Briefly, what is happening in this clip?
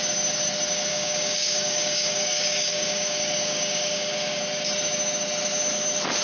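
Steady electrical hum with a faint high whine.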